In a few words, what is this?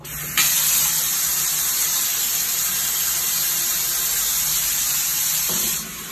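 shower tap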